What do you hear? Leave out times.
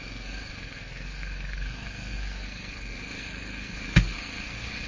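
Enduro dirt bike engine running at low trail speed.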